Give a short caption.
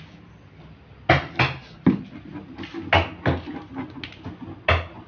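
Irregular sharp knocks and taps of hand-tool work on a wooden desk, about nine strikes.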